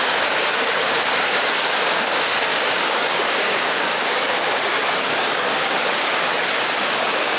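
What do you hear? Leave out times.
Stream water rushing and splashing over rocks in close-up, a steady rushing noise.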